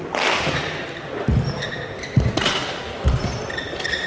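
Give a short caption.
Badminton rally.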